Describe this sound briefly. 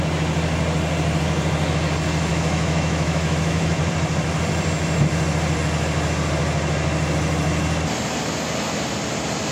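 Sawmill running steadily while sawing a large trembesi (rain tree) log, a constant low hum under a hiss.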